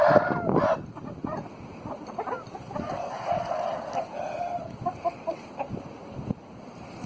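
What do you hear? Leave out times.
Roosters crowing.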